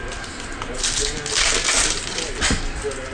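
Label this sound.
card pack wrapper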